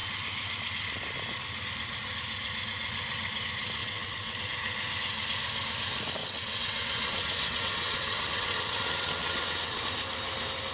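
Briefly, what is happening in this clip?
Amtrak GE Genesis P42DC diesel locomotives pulling a passenger train away from a stop and gaining speed, with a steady low engine drone.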